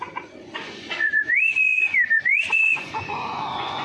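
A person whistling a clear high tone for about two seconds, starting about a second in. It glides up and down twice between a lower and a higher pitch, holding each pitch briefly.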